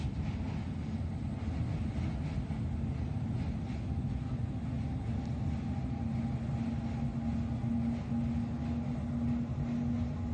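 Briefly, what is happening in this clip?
Passenger train running on the track: a steady rumble and hum with sharp wheel clicks over the rail joints.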